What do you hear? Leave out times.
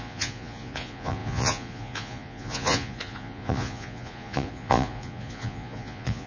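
Chef's knife chopping large chocolate chunks on a thin plastic cutting mat. The blade knocks down onto the board in short, sharp, irregular strokes, with pauses between small clusters of cuts.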